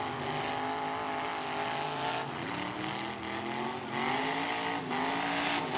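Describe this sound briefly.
Engines of full-size demolition-derby pickup trucks revving hard, rising and falling in pitch as the trucks accelerate and back up, with sharp crashes of trucks hitting each other.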